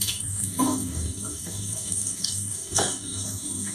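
Pumpkin pakoras sizzling steadily as they deep-fry in hot ghee, with a few clicks of a slotted metal spatula against the steel pan as they are turned.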